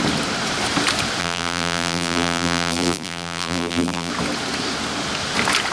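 Water splashing and sloshing in a crate as fish are shaken out of a fyke net into it, with scattered small knocks and one sharp, louder splash about two and a half seconds in.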